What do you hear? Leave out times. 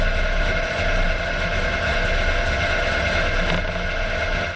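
Mega mud truck's engine running steadily at idle, heard from inside the cab.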